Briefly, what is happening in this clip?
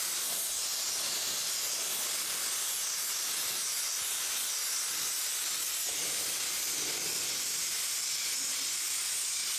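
Compressed-air paint spray gun hissing steadily while spraying a ground coat onto an engine block.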